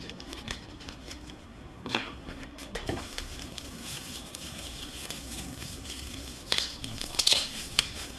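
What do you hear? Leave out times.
A folded paper instruction leaflet being unfolded and handled, crinkling and rustling in scattered crackles.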